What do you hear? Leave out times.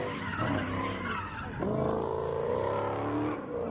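Cars drifting on a concrete lot: engines revving up and down over and over as tires squeal and skid.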